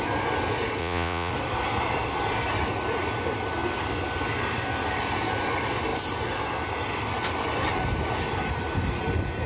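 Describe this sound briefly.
Open-top steel freight wagons rolling past at speed: a loud steady noise of wheels on rail, with a thin steady high-pitched tone and a few sharp clanks.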